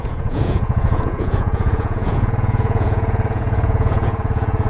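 Royal Enfield Bullet 350's single-cylinder engine running steadily at low revs, an even pulsing beat, as the bike rolls slowly down a rough slope.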